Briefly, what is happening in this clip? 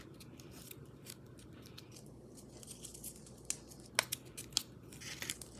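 Small white cardboard gift box being handled and opened: scattered light taps and clicks on the box and desk.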